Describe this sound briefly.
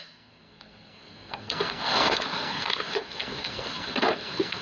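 Scattered small metallic clicks and clinks from parts being handled by hand on a dismantled stationary engine.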